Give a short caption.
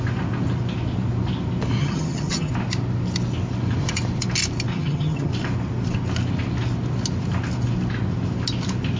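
Metal hand tools clinking and clicking against a steel bolt and bracket while a bolt is worked in by hand, in irregular clusters, over a steady low hum.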